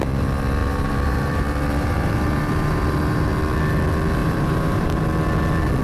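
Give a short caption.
Sport motorcycle engine running hard at highway speed, heard from the rider's seat.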